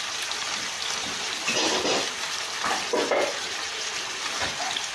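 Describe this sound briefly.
Moose liver sizzling and spattering as it fries, a steady hiss.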